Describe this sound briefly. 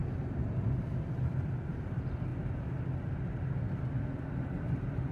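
Car driving at steady speed: a continuous low rumble of road and engine noise heard from inside the cabin.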